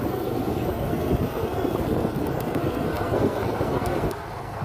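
Motorbike riding noise: an engine running under a dense rush of wind over the microphone. The sound drops abruptly a little over four seconds in.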